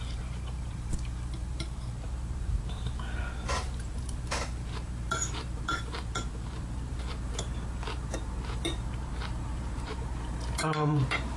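Eating utensil clicking and scraping against a dish of food in scattered light clicks, with a short voiced sound near the end.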